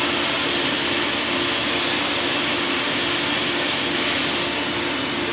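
Steady machinery hum and hiss of a heavy engineering workshop, with a constant droning tone and no distinct knocks.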